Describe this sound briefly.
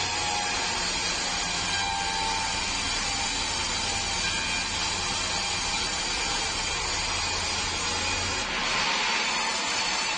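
Large stationary sawmill saw running and cutting through meranti timber, a steady mechanical whine and rasp.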